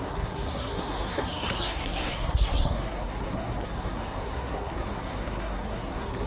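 Steady outdoor background noise with a few faint bird chirps about a half to two and a half seconds in, and a single low thump near the middle.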